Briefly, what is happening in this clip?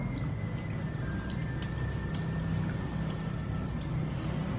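Water dripping, faint and irregular, over a steady low hum.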